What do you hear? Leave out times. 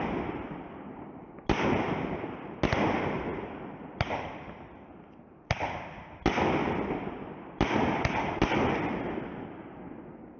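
Fireworks display.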